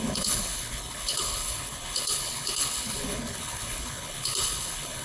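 Computer mouse clicking: about five short clicks spread a second or so apart, each a quick press-and-release pair, against near silence. These are anchor points being placed one by one while tracing a path.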